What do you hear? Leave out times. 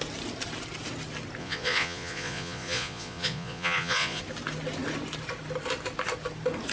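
Scattered metallic clicks and clinks as a Phillips screwdriver, small screws, a 3.5-inch hard drive and a 2.5-inch drive bracket are handled against a steel PC case.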